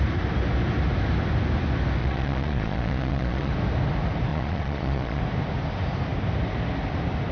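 Steady low rumble of outdoor background noise, with no bird calls to be heard.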